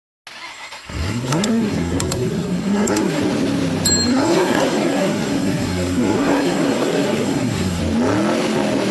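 A car engine revving hard, its pitch climbing and dropping back several times as if running up through the gears, starting about half a second in. A few sharp clicks sound over it early on.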